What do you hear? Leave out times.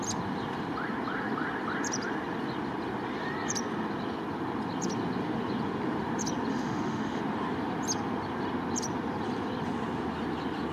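Steady hum of distant city traffic.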